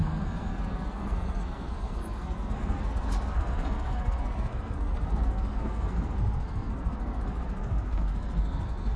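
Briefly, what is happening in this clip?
Wind rushing over the microphone and tyre noise of a bicycle rolling along a paved path, steady throughout.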